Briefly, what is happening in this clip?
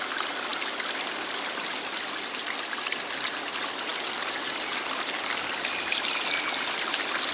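A stream flowing steadily: an even, unbroken rush of water, mostly high-pitched, with many tiny splashes.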